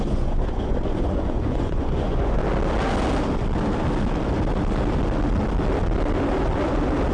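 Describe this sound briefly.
Class 465 Networker electric multiple unit running, a loud steady rumble with heavy wind noise on the microphone and no distinct motor whine standing out.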